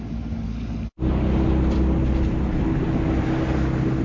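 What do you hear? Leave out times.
A sailboat's auxiliary engine running steadily, with wind buffeting the microphone and water rushing past the hull.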